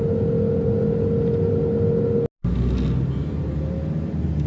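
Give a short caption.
Steady low road and engine rumble of a minivan driving along a highway, heard from inside the cabin.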